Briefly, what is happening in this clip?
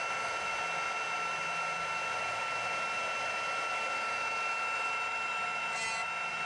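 CNC router spindle running with a steady high whine while its bit carves a wooden workpiece turning on the rotary axis, with the hiss of the cut wood throughout.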